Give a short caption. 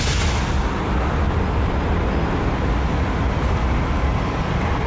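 Steady rumble of road traffic.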